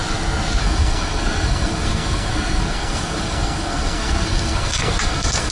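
Steady low rumbling background noise with a few faint steady tones in it, and a cluster of sharp light clicks near the end.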